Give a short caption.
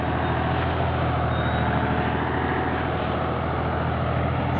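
Fiat 480 tractor's three-cylinder diesel engine running steadily under heavy load, hauling a fully loaded sugarcane trolley.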